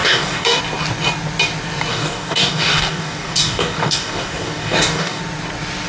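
Sulphur-crested cockatoo working its beak in a stainless steel pot on the stove, knocking the pot and a utensil in it: irregular metallic clinks and scrapes, one or two a second.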